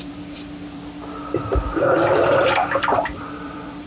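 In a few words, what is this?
straight razor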